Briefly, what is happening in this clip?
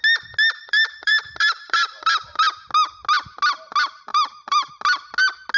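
Red-legged seriema calling.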